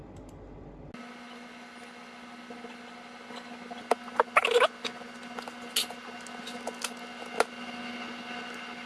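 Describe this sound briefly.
Scattered clicks and taps of a smartphone's plastic and metal parts being handled and pressed together while it is reassembled.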